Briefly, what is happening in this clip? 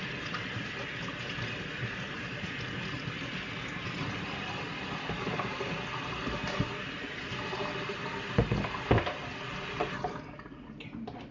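Kitchen tap running steadily into the sink.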